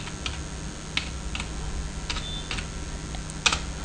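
Computer keyboard being typed on: several faint key clicks at an uneven, unhurried pace as a short command is entered.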